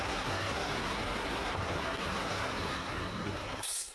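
Small waves washing onto a pebble and boulder beach, a steady rushing surf. It breaks off abruptly near the end with a brief sharp burst of noise.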